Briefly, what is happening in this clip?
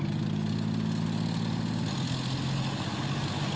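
Column of Marder tracked infantry fighting vehicles driving on a paved road: a steady, loud diesel engine drone over track and road noise, the engine note shifting pitch a couple of times as they move off.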